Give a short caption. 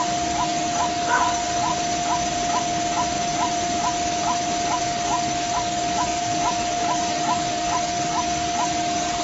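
White-breasted waterhen calling.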